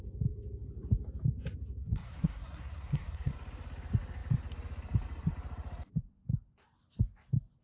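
Heartbeat-like low thumping, about three beats a second, over a low rumble. A steady hiss comes in about one and a half seconds in and cuts off about five and a half seconds in, after which the thumps go on more sparsely over near quiet.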